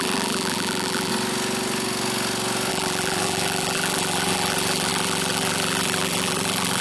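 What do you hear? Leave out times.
1959 David Bradley Suburban garden tractor's small engine running steadily on a replacement carburetor, its pitch dipping and rising a little a few times as the tractor is driven.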